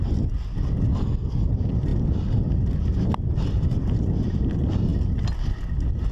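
Scott Scale 960 hardtail mountain bike riding fast down a dry dirt singletrack: a steady low rush of tyres on dirt and wind on the microphone, with one sharp click about three seconds in.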